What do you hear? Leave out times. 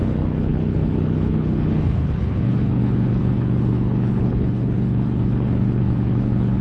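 Harley-Davidson Ultra Classic's V-twin engine accelerating through the gears.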